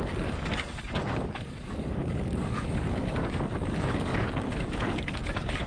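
Wind buffeting the microphone over the knobby tyres of a mountain bike rolling fast on a dirt singletrack, with constant small clicks and rattles from the bike over the rough ground. The noise eases briefly about half a second in.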